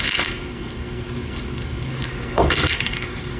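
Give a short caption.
Light plastic clicks and taps from a small LOL Surprise doll and its tiny clothes being handled.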